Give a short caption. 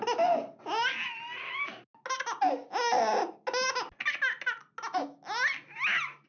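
A baby laughing: a long run of short, high-pitched laughs with brief pauses between them.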